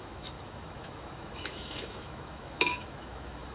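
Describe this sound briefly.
Eating utensils clinking against a bowl in a few light, scattered taps.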